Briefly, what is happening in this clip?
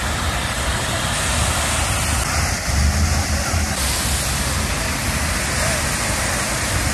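Water fountain splashing steadily.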